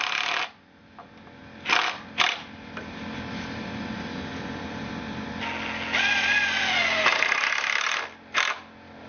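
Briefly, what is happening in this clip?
Handheld power driver running a screw into a timber pergola brace in three long runs. Its motor pitch falls as the screw bites and the driver slows under load, with a few sharp clicks between runs.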